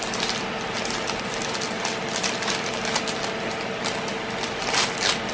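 Packaging of a pack of chocolate peanut butter cups crinkling and clicking as it is opened, in short crackles with a few sharper ones around two and a half and five seconds in. Under it a steady mechanical hum with a constant low tone.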